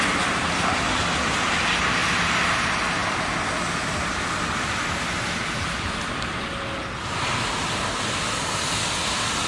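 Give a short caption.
MBTA Green Line light-rail train (Kinki Sharyo Type 7 LRV) running past on street track, a steady rumble of wheels on rail.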